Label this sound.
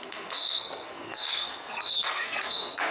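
fireworks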